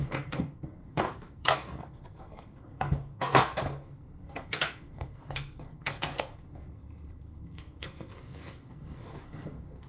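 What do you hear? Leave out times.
Irregular clicks, taps and knocks of a metal Upper Deck The Cup hockey card tin and its packaging being handled, set down on a glass counter and opened.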